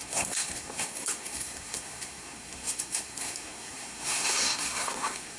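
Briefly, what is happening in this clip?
Hands handling card and a new pack of foam adhesive dimensionals on a work mat.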